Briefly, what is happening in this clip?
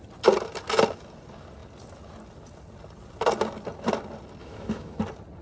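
Stones and shell grit on a rocky shore knocking and crunching as a flat rock is lifted and turned over, in several short clusters of sharp knocks.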